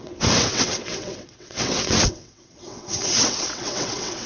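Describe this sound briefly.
Handling noise as a CD booklet is taken out and opened.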